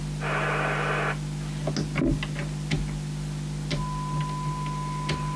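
President KP77 CB base station receiver under squelch test: a short burst of receiver hiss about half a second in, a few sharp clicks, then a steady test tone near 1 kHz for about a second and a half as the squelch opens on the signal generator's signal, over a low steady hum.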